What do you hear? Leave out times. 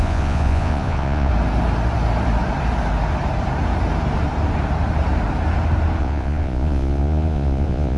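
Steady low rumble of engine and tyre noise heard inside a moving car's cabin.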